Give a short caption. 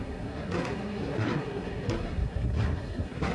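Rail-riding hi-rail truck running along jointed track.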